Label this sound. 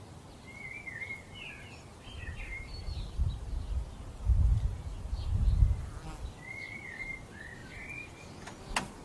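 songbird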